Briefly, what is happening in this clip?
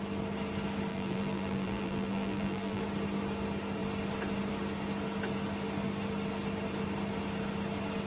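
Bosch Maxx WFO3274EX front-loading washing machine running mid-cycle, its drum turning wet laundry in water: a steady, even machine hum with a low drone, unchanging throughout.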